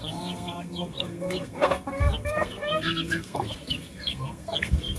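Chickens clucking, with repeated short, high chirps throughout and a few dull thumps.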